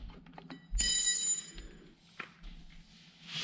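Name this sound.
metal piece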